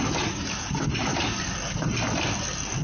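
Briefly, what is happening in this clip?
Automatic flat mask machine with crossed ear-loop welding running.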